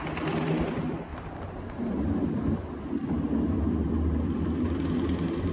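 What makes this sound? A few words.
truck engine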